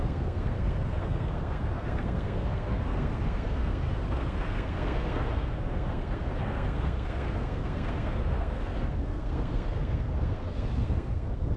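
Wind buffeting a helmet-cam microphone while skiing downhill at around 45 km/h, a heavy steady rumble, with the hiss of skis sliding and scraping over groomed, packed snow swelling now and then.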